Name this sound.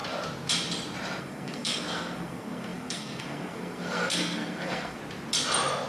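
breathing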